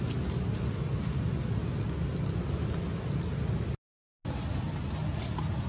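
Steady outdoor background noise, a low rumble under a hiss with a few faint clicks, cutting out for about half a second around four seconds in.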